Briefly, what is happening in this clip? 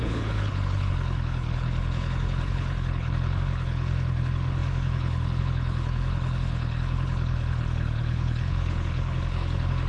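Honda CBR650R's inline-four engine running steadily at low revs.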